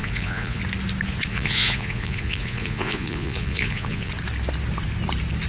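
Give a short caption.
Cats eating chunks of wet cat food from a paper plate: faint, irregular chewing and lapping clicks, a few of them louder.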